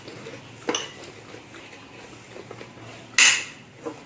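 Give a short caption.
A metal spoon tapping and scraping on a plate.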